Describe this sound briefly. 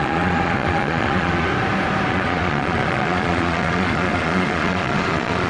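E5-series Shinkansen train running past a station platform, slowing to a stop: a steady rolling rumble with an electric motor whine that slowly falls in pitch.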